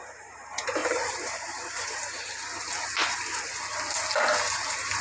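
Sliced onions and green chillies sizzling in oil in a nonstick kadai. The sizzle comes in suddenly about a second in, as the glass lid is lifted, and two sharp clinks follow, one near the middle and one near the end.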